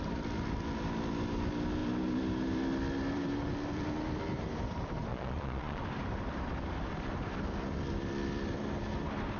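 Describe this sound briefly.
Dirt bike engine running as it rides along, its pitch climbing again and again as it revs up through the gears, under heavy wind noise on the microphone.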